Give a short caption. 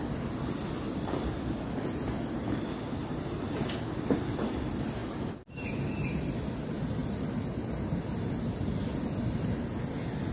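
Insects trilling: a steady high-pitched buzz without pause over faint low background noise.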